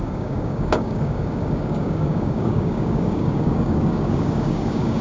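Airbus H135 (EC135) medevac helicopter running at a distance: a steady low rumble of rotor and turbines. A brief click about a second in.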